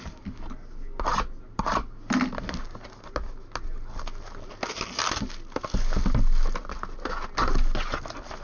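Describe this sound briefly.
A sports card hobby box being opened by hand: wrapping tearing and crinkling, cardboard scraping, and foil card packs rustling as they are lifted out.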